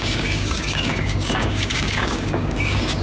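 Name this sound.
plastic packaging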